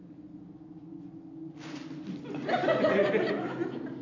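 Audience laughing, swelling up about two seconds in and loudest a second later before dying down, over a steady low hum.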